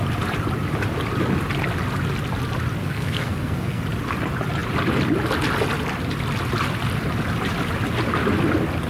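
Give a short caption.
Steady low hum of the helicopter destroyer JS Kaga's machinery, under a hiss of wind and lapping water.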